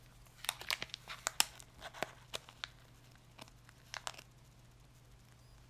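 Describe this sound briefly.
Foil blind-bag packet and its paper insert being torn open and crinkled by gloved hands, in scattered clusters of short crackles, over a steady low hum.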